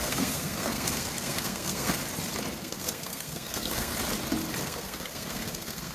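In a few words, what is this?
noise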